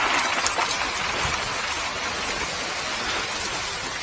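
Rain falling on a wet wooden deck and the trees around it: an even hiss of patter with many small drip ticks, slowly easing.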